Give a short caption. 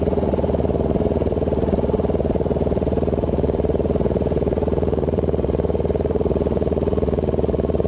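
Engine of a bomb lift truck, used for loading weapons, running steadily.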